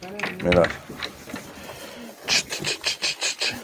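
A lamb sucking hard at a feeding bottle's teat: a quick run of wet sucking and slurping sounds, about six a second, about halfway through, with milk splashing over its face.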